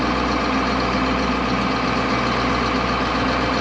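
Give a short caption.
Inboard marine diesel engine running steadily with the boat under way.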